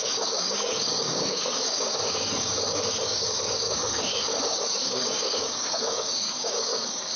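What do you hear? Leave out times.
Night tropical-forest chorus: a steady high-pitched insect trill.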